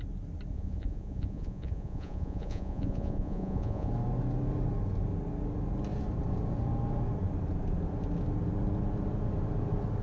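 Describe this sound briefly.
In-cabin sound of a Volvo XC90 D5's four-cylinder twin-turbo diesel accelerating.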